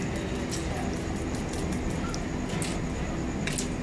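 A few faint taps as a hand knocks a horn panning spoon holding wet ground pyrite, settling the grains so that any heavier gold or silver would separate from the rest. A steady low hum runs underneath.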